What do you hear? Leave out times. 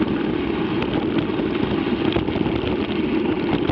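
Steady wind rush on the microphone with the rumble of a mountain bike rolling over a dirt and gravel track, and light clicks here and there.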